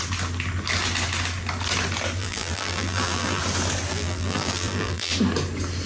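Crunching of a mouthful of crisps being chewed fast, with crisp packets crinkling, as a run of small crackly clicks. One sharper click about five seconds in.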